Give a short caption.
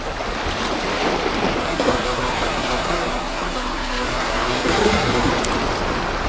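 Sea surf washing against the shore, with wind buffeting the microphone.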